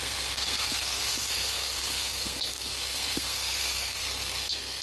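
Beef, potato slices and onions sizzling steadily in hot sunflower oil in a cast-iron kazan, stirred with a metal skimmer, with a few short clicks.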